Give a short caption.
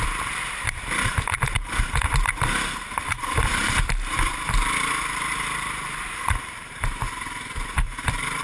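Off-road motorcycle riding a rough, sandy dirt trail: the engine runs steadily underneath frequent knocks, jolts and rattles from the bumps.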